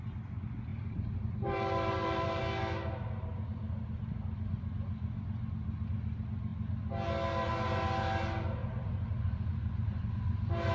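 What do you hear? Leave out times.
Florida East Coast Railway diesel locomotive's multi-chime air horn sounding the grade-crossing signal as a freight train approaches: two long blasts, a short one.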